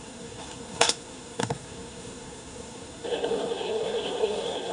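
A phone's ringback tone over the iPhone's speakerphone: one steady two-second ring starting past the halfway point, meaning the outgoing call is ringing unanswered. A sharp tap about a second in and a softer double tap shortly after.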